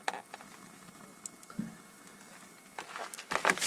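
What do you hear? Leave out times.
Loudspeaker burning inside a microwave oven: its paper cone crackles and pops in the flames.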